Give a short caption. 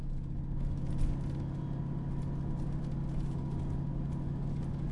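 Dennis Trident double-decker bus engine thrashing, heard from inside the bus, with a steady droning note and occasional knocks and rattles from the body.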